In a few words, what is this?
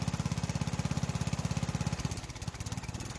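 lawn mower engine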